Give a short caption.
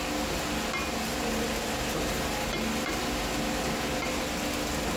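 Mushrooms and oyster sauce sizzling in a stainless steel pan while a wooden spatula stirs them, with frequent light scrapes and knocks of the spatula against the pan.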